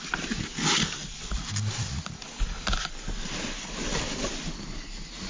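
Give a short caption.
Knocks, scrapes and rustling of a person climbing a ladder into a cluttered attic and moving over its debris-strewn boards.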